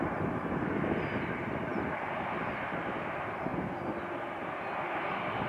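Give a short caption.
Airbus A319-111's CFM56 turbofan engines running steadily as the airliner taxis: an even jet noise with no rise in thrust.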